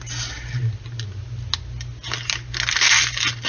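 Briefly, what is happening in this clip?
Plastic crinkling and many small sharp clicks as tiny clear glass fillers are put by hand into a clear plastic shaker-card pocket.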